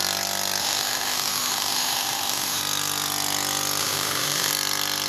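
Small outboard motor on an inflatable boat, running steadily at an even pitch.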